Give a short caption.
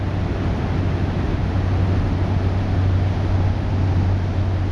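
Heavy storm surf breaking, a steady rushing wash of waves.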